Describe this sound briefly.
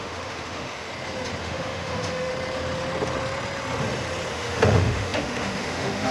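Side-loading garbage truck working a kerbside bin round.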